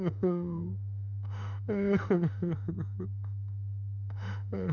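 A voice making short vocal sounds that fall in pitch, repeated quickly at the start, again about one and a half seconds in, and briefly near the end, over a steady low hum.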